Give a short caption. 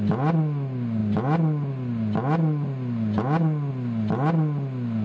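Honda Civic Type R FN2's 2.0-litre four-cylinder i-VTEC engine, fitted with an Invidia exhaust that keeps the catalytic converter.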